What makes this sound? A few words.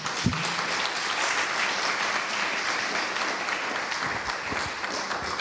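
applause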